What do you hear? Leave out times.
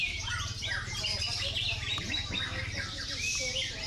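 White-rumped shama singing amid a dense chorus of other songbirds: rapid overlapping whistles, chirps and rattling phrases with no break.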